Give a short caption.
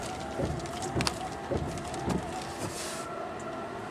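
Christ rollover car wash heard from inside the car.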